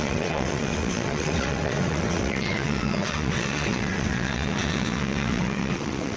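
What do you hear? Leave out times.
Dubai Tram car running, heard from inside the passenger cabin: a steady rumble of wheels on rail under a low, even hum, with a few faint squeaks and clicks.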